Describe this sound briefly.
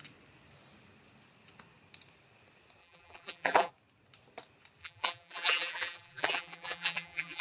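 Hand sanding a small workpiece with a folded sheet of sandpaper.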